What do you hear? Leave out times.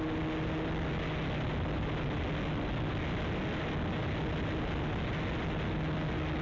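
Electric motor and propeller of a Carbon-Z Yak 54 RC aerobatic plane, heard very loud from a camera mounted right behind the prop.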